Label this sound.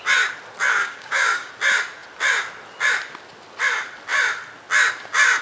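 corvid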